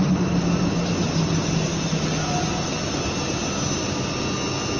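Class 334 electric multiple unit running past, a steady low hum and rumble that fades gradually.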